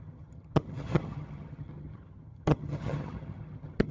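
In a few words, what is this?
fireworks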